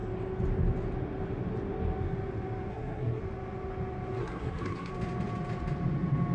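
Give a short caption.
Inside a Frankfurt VGF Type U5-50 light-rail car under way: low rolling rumble with several steady electric-motor tones.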